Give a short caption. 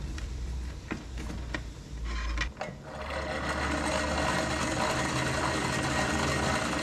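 Hot phosphating bath boiling in a metal pot over a fire.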